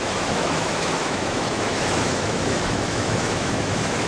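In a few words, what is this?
ocean waves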